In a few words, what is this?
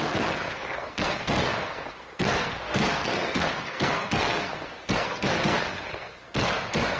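rifle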